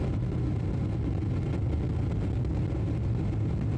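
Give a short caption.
Cabin noise inside a Boeing 777-300ER taxiing after landing: a steady low rumble from its GE90 engines at idle and the rolling airframe.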